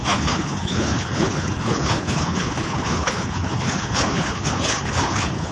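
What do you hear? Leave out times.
Container freight train's loaded flat wagons rolling past, steel wheels clattering steadily over the rails.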